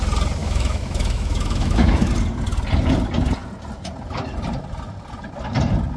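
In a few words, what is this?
diesel engine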